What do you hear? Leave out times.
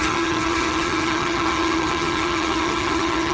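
A server cooling fan running steadily: an even rush of air with a steady hum held on one pitch.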